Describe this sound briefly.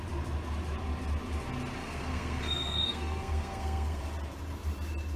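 Traction elevator car travelling downward: a steady low rumble and hum of the car in motion.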